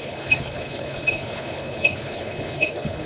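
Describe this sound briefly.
Hot-air gun blowing steadily, warming the double-sided adhesive on a phone touchscreen.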